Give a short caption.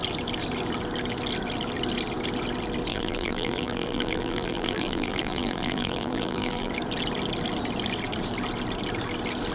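Water from a tiered garden fountain trickling and splashing steadily over the tier edges into the basins.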